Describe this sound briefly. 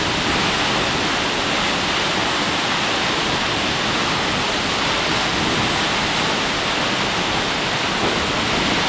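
Steady, loud rushing noise with no pitch.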